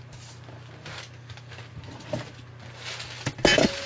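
Drafting rulers and pattern paper handled on a cutting table: faint rustling and light knocks, then a sharp clatter near the end as a long curved ruler is set down, with a brief ringing tone after it.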